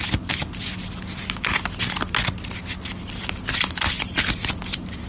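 A small deck of Lenormand cards shuffled by hand: faint, irregular card slaps and rustles that thin out near the end.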